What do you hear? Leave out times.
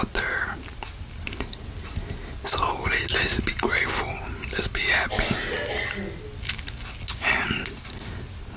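Whispering close to a microphone, broken by wet mouth clicks and chewing sounds.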